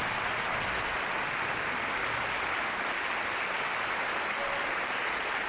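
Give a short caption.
A concert band's last chord dies away in the hall's reverberation.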